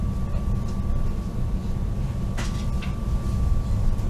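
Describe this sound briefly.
Interior running noise of a DB Intercity 2 Stadler KISS double-deck electric train pulling out of a station: a low rumble with a steady high tone, and a few sharp clicks and knocks.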